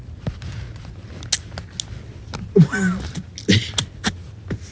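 Scattered sharp clicks and cloth rustles from hands working at a heavy wool coat. About three seconds in there is a brief pitched vocal sound that bends up and down, such as a short laugh or grunt.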